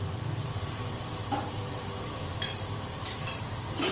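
Ghee sizzling on a paratha on a hot tawa as it is spread with a metal spoon, with a few short scrapes of the spoon against the paratha and griddle.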